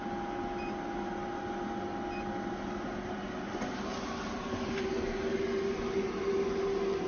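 Solar inverter running under load: steady cooling-fan noise with an electrical hum. The hum grows a little louder about four and a half seconds in as the load is raised toward 2000 watts.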